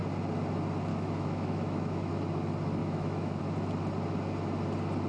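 Steady, loud hum of a jet airliner's engines and airflow, heard inside the passenger cabin as the plane taxis after landing.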